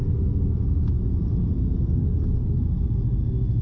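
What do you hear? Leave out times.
Piper Seneca V's twin turbocharged six-cylinder piston engines and propellers running steadily, a loud low drone heard inside the cockpit while rolling on the runway.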